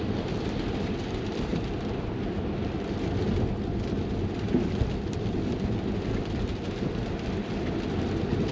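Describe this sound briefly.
Cabin noise of a Tesla driving on a wet road in the rain: a steady low rumble of tyres and rain on the car.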